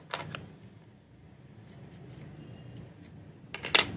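Clear plastic wrapping and paper crinkling and rustling as tiny handmade paper packets are handled and unwrapped. There are a few sharp crackles about half a second in, quieter rustling after that, and a louder pair of crackles near the end.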